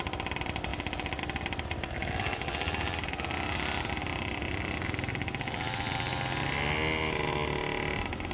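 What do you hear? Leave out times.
Small motorcycle engines running while being ridden slowly on a dirt track, a steady low engine note throughout.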